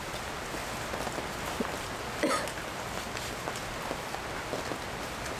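Heavy rain falling steadily on a canopy overhead, with a brief sharp sound about two seconds in.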